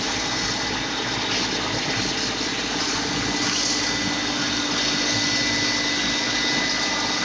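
Turntable pallet stretch wrapper running as it wraps a pallet: the turntable drive gives a steady mechanical hum with a low steady tone.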